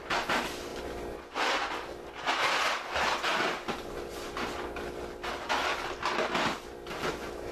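Boxes and jars being handled and slid about on the shelves of a wooden kitchen wall cabinet: an irregular run of scrapes and knocks, over a faint steady hum.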